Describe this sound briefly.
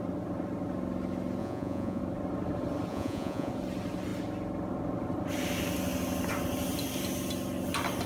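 Electric motor of a window-film roll cutting machine running with a steady hum.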